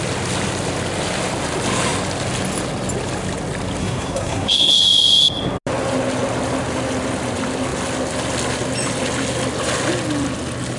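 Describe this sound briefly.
Water splashing and sloshing as a dolphin tows swimmers through the pool.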